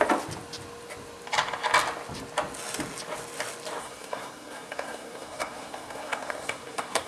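A home-made metal bracket being fitted onto a plastic headlight housing by hand: irregular light clicks and taps of metal on plastic, over a faint steady hum.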